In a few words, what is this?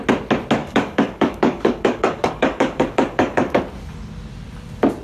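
hammer tapping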